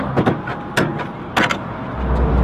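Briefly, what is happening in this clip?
Steel strip being worked by hand through a homemade three-roller bending jig, clanking against the rollers with irregular sharp metallic clicks and knocks.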